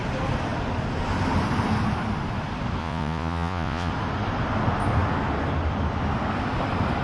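Road traffic: a steady rush of passing vehicles, swelling slightly now and then.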